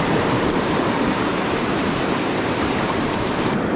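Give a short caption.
River water rushing steadily, a loud and even flowing noise.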